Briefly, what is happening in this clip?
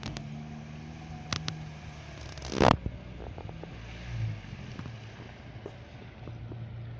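Lada Niva's engine running hard at a steady pitch as it drives out of deep water, with water splashing.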